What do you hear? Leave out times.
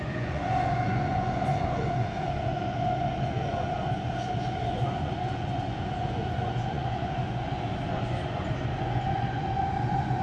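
Dubai Metro electric train running between stations, heard from inside the carriage: a steady rumble with a constant whine running through it.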